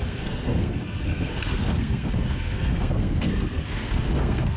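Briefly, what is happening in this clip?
Mountain bike descending a loose gravel trail: wind buffeting the microphone over the crunch of tyres on gravel and the bike rattling over small rocks.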